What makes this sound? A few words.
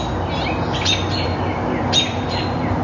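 bird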